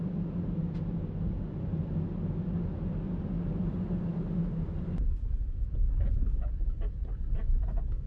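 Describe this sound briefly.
Off-road vehicle driving slowly up a rough gravel trail: steady engine and tyre noise picked up from outside at the front of the hood.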